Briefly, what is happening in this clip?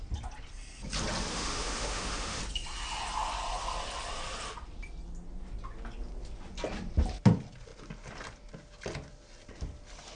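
Dishes being washed by hand in a kitchen sink.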